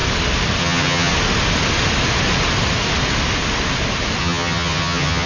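Mountain waterfall: falling water rushing steadily, with a deep rumble underneath.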